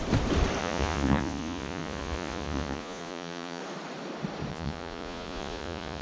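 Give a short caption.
Whitewater rushing and splashing around a kayak running river rapids, with wind buffeting the microphone.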